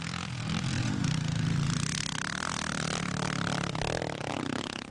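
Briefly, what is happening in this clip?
Vintage scrambles motorcycles, among them a Clews Stroka, racing on a grass course, their engines revving and easing so that the pitch rises and falls.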